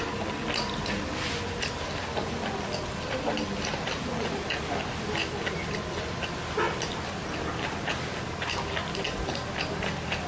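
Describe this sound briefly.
A person chewing a mouthful of food with the mouth closed, close to the microphone: a steady run of small, irregular mouth clicks.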